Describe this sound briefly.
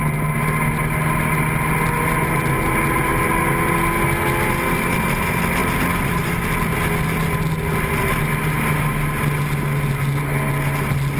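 Open-cockpit vintage sports racing car's engine, heard from the cockpit at racing speed, its pitch rising again and again as it accelerates through the corners and straights, with wind noise over the open cockpit.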